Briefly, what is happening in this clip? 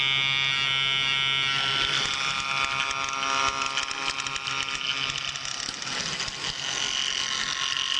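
Red electric train passing close by, with a steady, many-toned buzzing whine from its electric drive.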